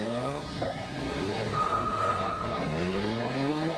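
Honda CB250R single-cylinder engine revving up as the bike accelerates, rising in pitch twice, near the start and again toward the end. A steady tone about a second long sounds in the middle.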